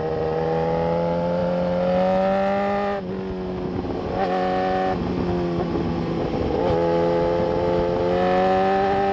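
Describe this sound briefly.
Sport motorcycle engine at full throttle on track, heard from on board.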